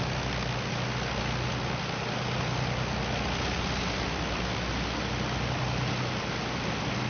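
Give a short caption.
Avro Lancaster bomber's Rolls-Royce Merlin V12 engines idling on the ground, a steady deep drone with a strong low hum.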